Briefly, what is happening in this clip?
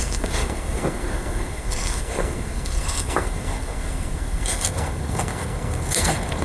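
Scissors cutting through sheet foam: a quiet, irregular run of snips with a few sharper clicks of the blades closing.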